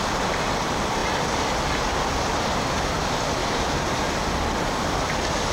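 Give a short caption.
Steady noise of a houseboat under way: engine running with water rushing past the hull, and wind on the microphone.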